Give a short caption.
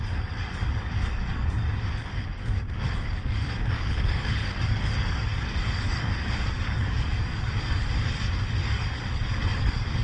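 Wind buffeting the microphone: a steady, loud low rumble.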